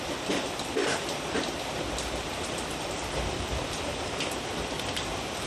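Steady rain hiss, broken by two sharp clicks about half a second and a second in, the second the loudest, and a few fainter ticks after.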